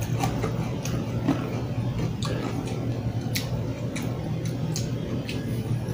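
Close-miked chewing of rice and fried chicken: scattered small clicks and mouth smacks, over a steady low hum.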